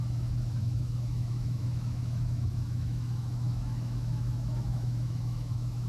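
A steady low hum, as from an electric motor or appliance running.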